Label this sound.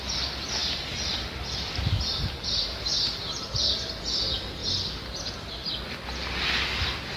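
bird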